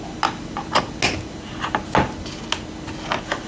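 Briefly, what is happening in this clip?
Small plastic containers being handled: a string of irregular clicks and taps as lids are set and snapped onto plastic tubs and glitter jars.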